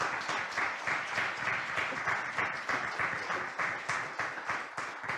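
Audience applauding, a steady patter of many hands clapping that fades out near the end.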